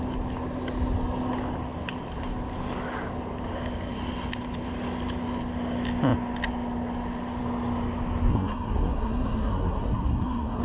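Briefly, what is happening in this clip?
Steady boat motor hum over low wind rumble on the microphone.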